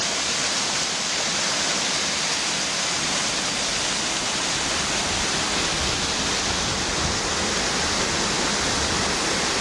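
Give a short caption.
Mountain waterfall hung with ice, its water rushing in a steady, even roar.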